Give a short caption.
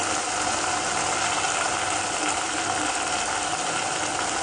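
Chicken and carrot curry simmering in a pot, a faint, steady bubbling sizzle.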